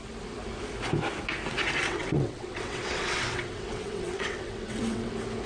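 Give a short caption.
A deck of game cards is handled and put down on a tabletop.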